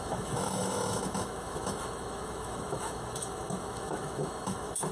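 Kitchen knife slicing cooked chicken, knocking against the cutting board in irregular sharp clicks, the sharpest near the end. A brief rustle comes about half a second in.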